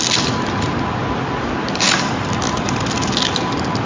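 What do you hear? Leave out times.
A laminated picture-card book being handled, its pages flipped and cards pulled off and shuffled, giving a few short crackly rustles over a steady background hiss.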